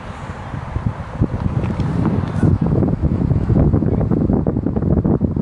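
Wind buffeting the camera microphone: a low, irregular rumble that grows stronger about halfway through.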